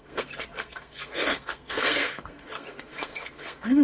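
Eating sounds over a bowl of rice noodle soup: small clicks of utensils against the dish, and two short airy bursts of mouth noise about a second and a half and two seconds in. A brief low hum from the eater comes near the end.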